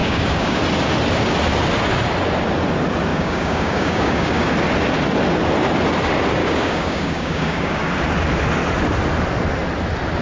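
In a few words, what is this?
surf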